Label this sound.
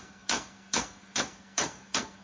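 hammer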